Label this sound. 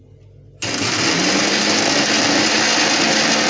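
mixer grinder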